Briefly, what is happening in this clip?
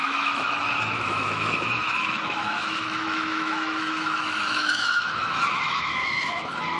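Car tyres squealing in a long continuous screech as the car drifts sideways, heard from inside the cabin, with the engine running hard underneath.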